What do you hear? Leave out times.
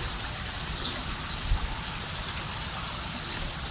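Insects chirping in the fields.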